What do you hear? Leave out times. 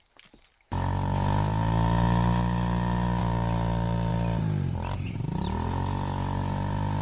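Motorcycle engine running at high, steady revs.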